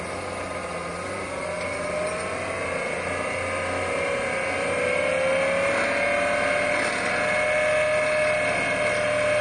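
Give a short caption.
Excavator-mounted vibratory hammer driving a steel sheet pile, with the excavator's hydraulics: a loud, steady mechanical drone topped by a whine.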